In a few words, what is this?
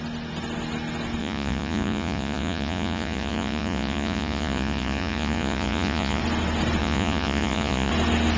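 backhoe engine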